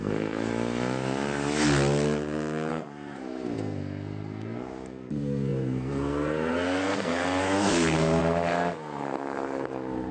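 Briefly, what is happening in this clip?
Racing motorcycle engine at full throttle, working up through the gears: the pitch climbs and drops sharply at each shift, again and again, with several loud peaks.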